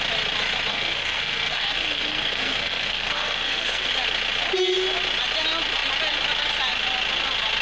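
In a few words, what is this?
generator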